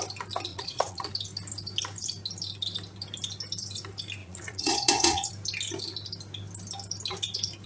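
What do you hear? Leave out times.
Palm oil dripping and being scraped off a metal spoon and out of a plastic bowl into a hot stainless steel pot, where it starts to crackle and sizzle as it heats. Small clicks of the spoon come first.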